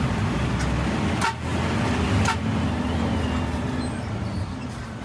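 Intercity bus engine running with road noise, a steady low hum, and two sharp knocks about a second apart.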